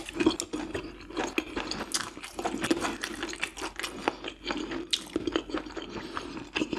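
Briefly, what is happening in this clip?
Close-miked chewing and crunching of food by a person eating, a steady run of small wet clicks and crunches with a couple of short pauses.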